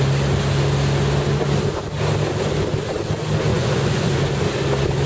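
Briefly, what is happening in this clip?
Motorboat engine running at speed.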